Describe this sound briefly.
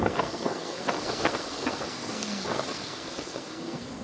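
Road traffic heard on a walk.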